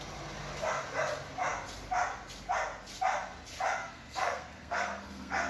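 A dog barking over and over at an even pace, about two barks a second, some ten barks in a row starting about half a second in.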